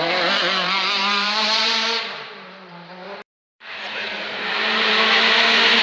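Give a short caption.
Rally car engine revving hard through a hairpin, its pitch rising and wavering as it accelerates out of the turn.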